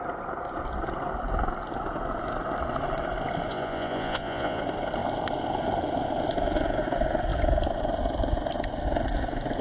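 Underwater sound picked up by a GoPro in its housing below the surface: a steady rushing noise of moving water, with scattered sharp clicks.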